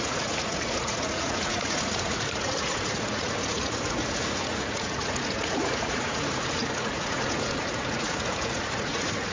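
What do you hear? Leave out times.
Steady rush of running creek water, with a few faint clicks now and then.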